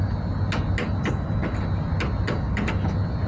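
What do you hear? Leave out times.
Chickens pecking at a hard surface: clusters of sharp taps and clicks, a few at a time, over a steady low hum.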